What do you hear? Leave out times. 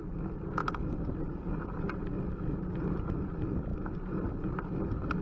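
Steady low wind and road rumble on the microphone of a camera mounted on a road bike climbing at about 10 mph, with a few faint clicks scattered through.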